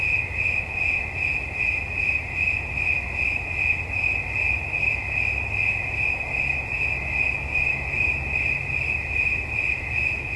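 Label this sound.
cricket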